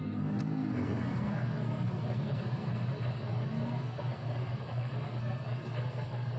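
Newly fitted washing-machine motor of a Fujidenzo washer running under power and turning the tub pulley by its belt: a loud steady hum that drops away near the end. The motor is turning properly, so the motor replacement works.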